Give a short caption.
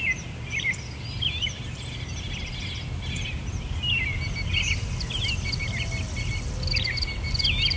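A flock of birds calling with many short, quick calls over a steady low rumble.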